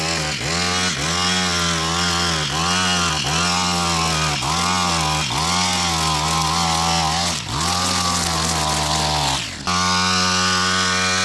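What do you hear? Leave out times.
Petrol string trimmer engine running at high speed, its pitch dipping and recovering again and again as the cutting line takes load and the throttle is feathered.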